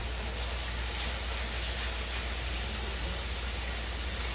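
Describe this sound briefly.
Food frying in hot oil with a steady sizzle.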